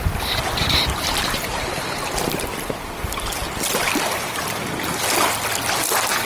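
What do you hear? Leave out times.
Red fox rummaging in a plastic bag among pebbles.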